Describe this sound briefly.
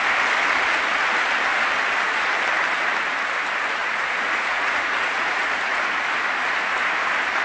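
Long, steady applause from a large audience clapping without a break.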